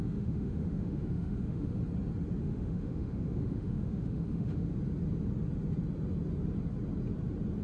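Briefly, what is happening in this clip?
Steady cabin noise of a Boeing 787-10 airliner in flight: the low rumble of its GEnx turbofans and the airflow, heard from a window seat beside the wing.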